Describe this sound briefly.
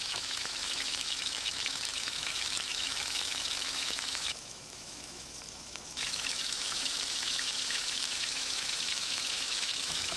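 Steak slices frying in very hot butter, about 300 degrees, on a ceramic plate: a dense, steady sizzle.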